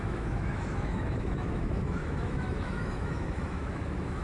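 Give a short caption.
Steady low engine rumble and general noise of a busy port quay, with no single sound standing out.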